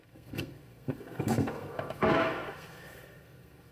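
Handling noises: a few light knocks, then a louder knock a little over two seconds in that rings briefly and fades.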